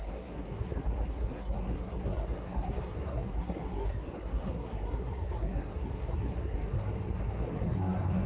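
Steady low rumble of a city bus's engine and running gear heard from inside the cabin. It grows louder about seven and a half seconds in.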